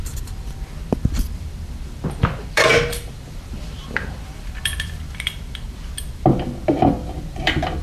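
Metal lathe parts being handled as a steady rest is fitted to a mini lathe: scattered knocks, clanks and scrapes, with a sharp knock about two and a half seconds in and a run of clatters near the end.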